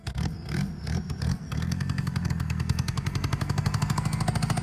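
Volkswagen TDI turbodiesel engine pulling hard as the car launches from a standstill, with a rising turbo whistle over the fast engine pulse. The engine note comes in loud and steady about two seconds in, after a few knocks and some clatter.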